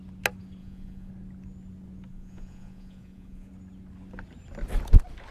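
Steady low hum, as of a boat's electric trolling motor, that cuts off about four and a half seconds in. A sharp click comes about half a second in, and a loud thump near the end.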